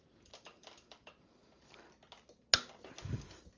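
Small metallic clicks and taps of a tool and bike parts as a rear derailleur is worked off a mountain bike frame, with one sharp click about two and a half seconds in followed by a short low clatter.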